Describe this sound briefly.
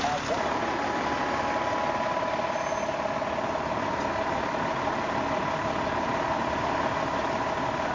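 An ambulance engine idling steadily.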